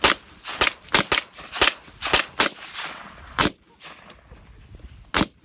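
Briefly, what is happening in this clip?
Rapid handgun fire from two shooters at once.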